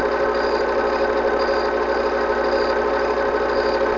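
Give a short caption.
8mm film projector running: a steady mechanical whirr and hum with several held tones, unchanging throughout.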